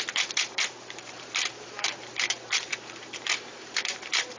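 Pink Dayan Guhong 3x3 speedcube, freshly lubed with Lubix, being turned by hand: its plastic layers click as they turn and snap into place. A quick run of turns in the first second is followed by single turns every half second or so.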